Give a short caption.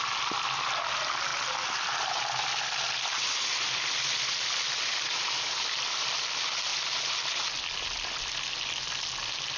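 Whole fish frying in shallow oil in a wide steel pan, a steady sizzle of bubbling oil.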